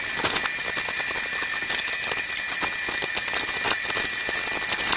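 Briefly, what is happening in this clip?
Paintbrush dabbing and scraping on a canvas: a faint, dense scratchy patter with a few sharper taps, over a steady high whine.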